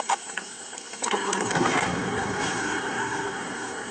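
Car engine being started: a few clicks, then the starter cranking from about a second in, the engine catching at about two seconds and settling into a steady idle.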